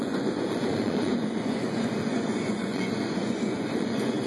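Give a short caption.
CSX intermodal freight train's well cars, loaded with trailers and containers, rolling steadily past: the continuous run of steel wheels on rail.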